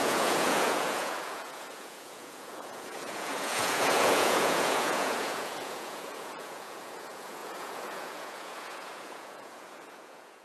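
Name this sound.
ocean waves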